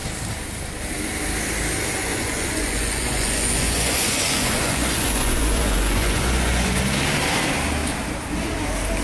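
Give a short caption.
A vehicle engine running at idle under background voices.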